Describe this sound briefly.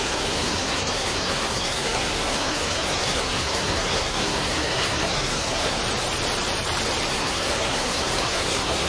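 Steady rushing of a small waterfall splashing onto rock.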